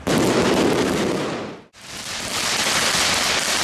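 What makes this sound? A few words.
fireworks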